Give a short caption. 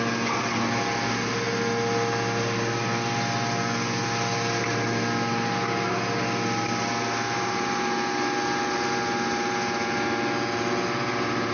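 Hydraulic power unit of a four-column hydraulic press running, a steady machine hum and whine made of several held tones.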